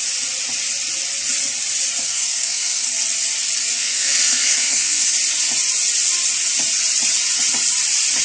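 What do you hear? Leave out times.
Chicken breast strips sizzling steadily in hot butter and oil in a frying pan.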